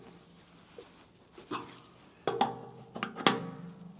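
A handful of sharp metallic clinks with a short ring, mostly in the second half, from hand tools working the metal mount of an excavator LED boom light as it is angled and tightened.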